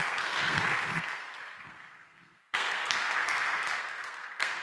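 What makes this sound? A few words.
applause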